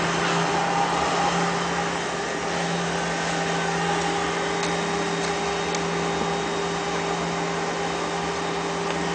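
A steady machine hum holding one pitch, over a constant rushing background noise, with a few faint ticks.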